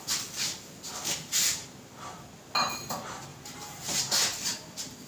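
A steel container and spoon scraping and clinking against a bowl as coarsely ground peanuts are tipped and scraped out into it: a string of short scrapes with one sharp clink about two and a half seconds in.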